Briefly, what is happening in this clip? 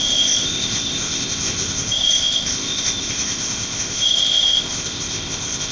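Meadow insects chirring in a steady, high-pitched drone.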